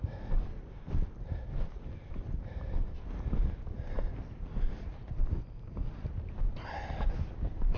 neoscenes: hiking the Continental Divide
Buena Vista, CO, USA